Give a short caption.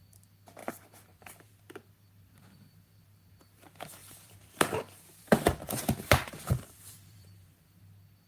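Cardboard retail box of a gaming mouse being handled and opened: scattered taps, knocks and scrapes of the box.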